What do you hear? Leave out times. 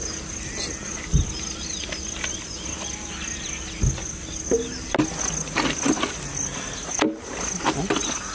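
Insects trilling on one steady high note.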